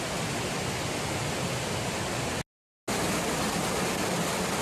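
Steady rushing of a nearby stream, the same on both sides of a half-second dropout to silence about halfway through.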